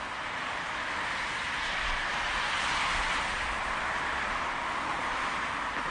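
Steady wash of distant road-traffic noise, an even hiss over a low rumble, with a slight swell about one and a half seconds in.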